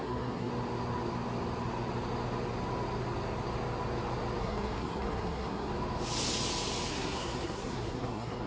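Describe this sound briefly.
Class 171 Turbostar diesel multiple unit idling at the platform: a steady hum from its underfloor diesel engines with a constant whine.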